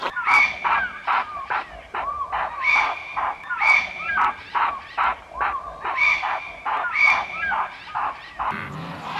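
A series of short animal calls, about one a second. Near the end an African elephant begins a long, steady trumpet call.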